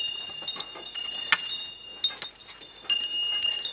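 Small pilgrims' bells jingling with the walkers' steps: irregular strikes a couple of times a second, each ringing on with a clear high tone.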